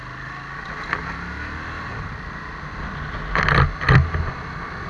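A moving road vehicle's steady low engine and road rumble with wind noise on the mounted camera. There is a small click about a second in and two loud knocks in quick succession about four seconds in.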